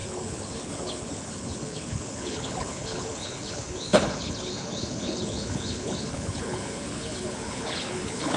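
Birds chirping in short repeated calls over steady outdoor background noise, with one sharp knock about halfway through.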